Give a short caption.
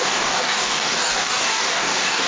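Soft hiss of rain with scattered small drips.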